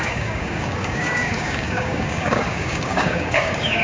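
Macaques calling: a few short high squeaks and a falling call near the end, over a steady low outdoor rumble.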